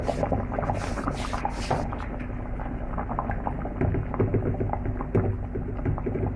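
Thick curry gravy with chicken koftas bubbling and popping at the boil in a pan, with a wooden spatula stirring through it in the second half.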